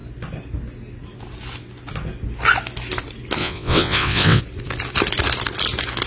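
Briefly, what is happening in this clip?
Foil trading card pack being torn open and crinkled by hand.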